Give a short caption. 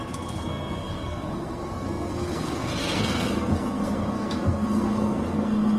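Bremen GT8N low-floor tram heard from inside while moving, with running gear rumbling on the rails.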